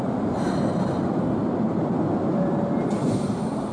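Tokyo Metro 03 series commuter train at a platform, making a steady dense rumble. Brief higher-pitched noises come about half a second in and again about three seconds in.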